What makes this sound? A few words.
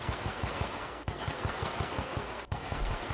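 gunfire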